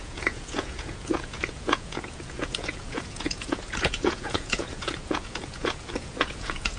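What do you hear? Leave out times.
Wet, sticky clicking and squelching of a live octopus being handled.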